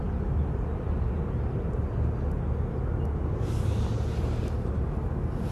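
Steady low engine rumble of a passing inland motor cargo ship, with a short hiss about three and a half seconds in.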